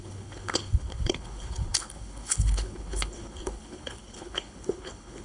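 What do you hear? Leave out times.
Close-miked chewing of a bite of bread sandwich spread with zucchini caviar, with scattered wet mouth clicks.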